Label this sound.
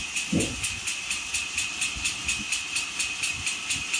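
engine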